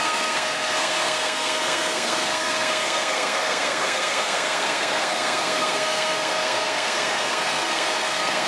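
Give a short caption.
Electric air blower running steadily: a loud rush of air with a constant high whine over it.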